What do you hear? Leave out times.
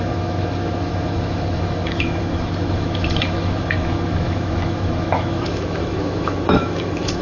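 A silicone spatula scrapes melted garlic butter onto raw shrimp and stirs them in a glass mixing bowl: wet squishing and sloshing, with scattered sharp taps of the spatula against the glass. A steady faint hum runs underneath.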